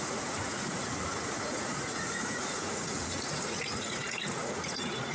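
Water being poured into a hot wok of lightly fried chicken pieces and carrots for soup, a faint steady watery sound with a few soft clicks near the end.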